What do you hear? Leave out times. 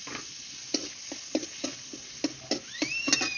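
A metal spatula stirring and scraping against a kadai in a quick run of about ten strokes, over the steady sizzle of bay leaves, dried red chillies and panch phoron frying in hot vegetable oil.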